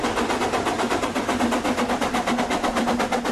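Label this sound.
steam train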